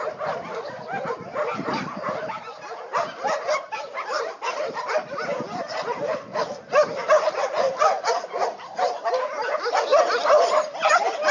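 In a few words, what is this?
dogs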